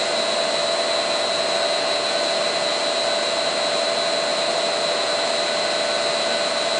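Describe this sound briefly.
Industrial powder blenders running: a steady machine hum with a constant whine and a hiss.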